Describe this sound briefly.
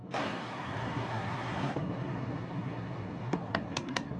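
Workshop tool sounds.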